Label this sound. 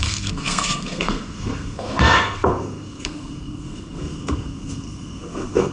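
sizzling pan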